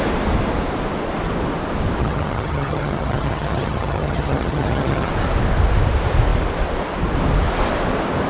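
Wind buffeting the microphone in uneven gusts, over the steady wash of choppy surf.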